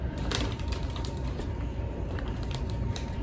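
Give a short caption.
Scattered small clicks and crinkles as a doughnut is handled in its paper bag and eaten.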